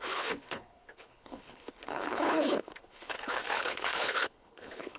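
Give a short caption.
Coffee gear being handled and packed into a bike frame bag: irregular clinks, knocks and rustles of bottles, cups and bag fabric.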